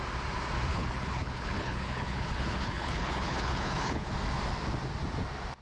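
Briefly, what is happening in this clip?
Wind and road noise inside a 2016 Buick Cascada driving with its convertible top down, with wind buffeting the microphone.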